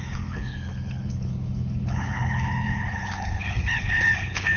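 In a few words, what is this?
rooster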